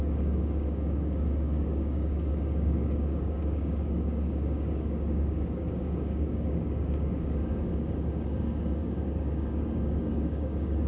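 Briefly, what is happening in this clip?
Cabin noise of a jet airliner in flight: the engines and the airflow make a loud, steady, deep rumble with faint even hums above it.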